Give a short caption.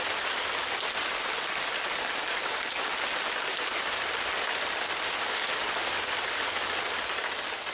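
Steady rain falling on leafy vegetation.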